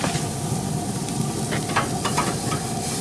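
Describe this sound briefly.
Ribeye steak sizzling on hot grill grates, with a steady hiss, while metal tongs and a metal spatula click and scrape against the grates a few times as the steak is lifted.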